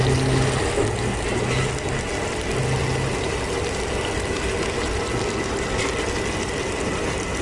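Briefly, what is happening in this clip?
Mapo tofu sauce boiling and sizzling in a freshly served, still very hot stone pot, a steady hiss of bubbling.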